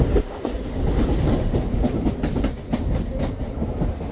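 Mumbai suburban local train running between stations, heard from inside the coach: a steady rumble, with a quick run of sharp clacks from the wheels over rail joints about halfway through.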